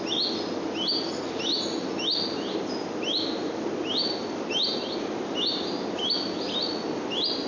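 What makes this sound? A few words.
bird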